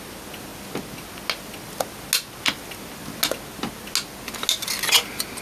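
Irregular sharp ticks and clicks of a pen tip embossing a spiral into a thin steel sheet cut from a drink can, laid on a cork board, about one every half second. A faint scraping rustle comes in near the end as the sheet is moved.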